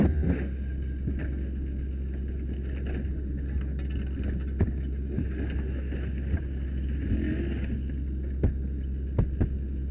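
Steady low mechanical hum, with scattered sharp knocks and clatter from a pike pole prying vinyl siding off an exterior wall, several of them close together near the end.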